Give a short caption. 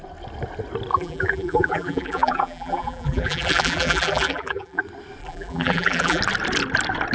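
Scuba regulator breathing heard underwater.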